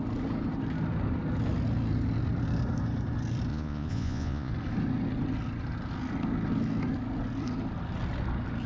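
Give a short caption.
Evinrude 48 two-stroke outboard motor running steadily, a constant low hum, with wind rushing and buffeting over it.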